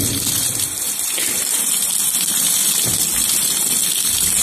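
Stream of water splashing steadily onto loose soil and dry straw, watering a freshly planted mushroom bed.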